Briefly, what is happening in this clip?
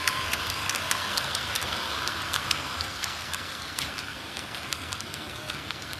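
HO-scale model freight train rolling past on the layout: a faint steady hiss of the small wheels on the track and the locomotive motors.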